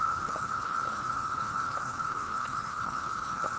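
Chorus of 17-year periodical cicadas: a steady, unbroken drone, with a few faint ticks.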